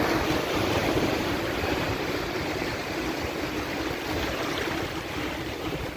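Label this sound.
ocean waves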